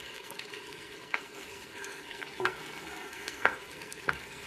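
Beef browning in olive oil sizzles steadily in a stainless-steel pot as chopped onion and garlic are scraped off a wooden cutting board into it. About five sharp taps and knocks of the board and utensil come through, the loudest near the end.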